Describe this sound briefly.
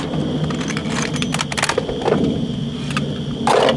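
Gunshots fired at an uneven pace, about fifteen in all, some loud and some fainter.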